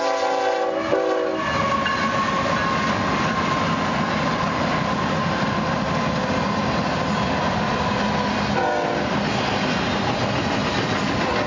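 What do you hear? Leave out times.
A BNSF double-stack container train led by GE ES44C4 locomotives passes.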